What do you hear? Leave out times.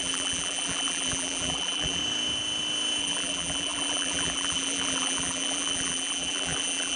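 MD500 helicopter's turbine and rotor spooling up.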